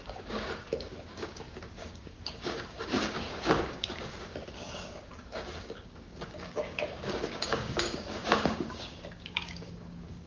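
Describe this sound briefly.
A pit bull chewing and smacking at its food.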